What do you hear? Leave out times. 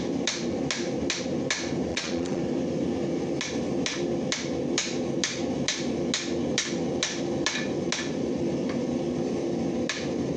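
A gas forge burner running steadily.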